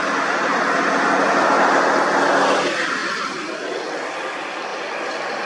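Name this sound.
road vehicle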